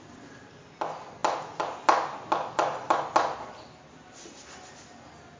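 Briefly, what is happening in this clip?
Chalk writing on a blackboard.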